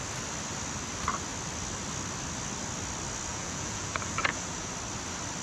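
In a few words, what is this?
ambient noise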